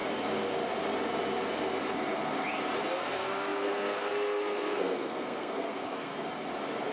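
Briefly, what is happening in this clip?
Vacuum cleaner running steadily: a continuous loud rushing hum.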